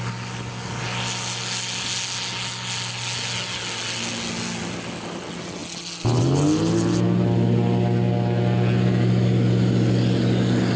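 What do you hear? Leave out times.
Zenith STOL CH 750's Viking Honda car-engine conversion and propeller running steadily.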